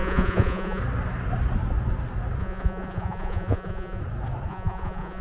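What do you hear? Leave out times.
Steady low rumble of distant road traffic.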